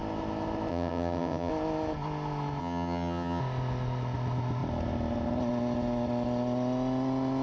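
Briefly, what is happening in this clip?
Triumph Daytona 675's three-cylinder engine through a decatted header and baffle-less Arrow exhaust, ridden hard on a track, its note rising and falling through the corners.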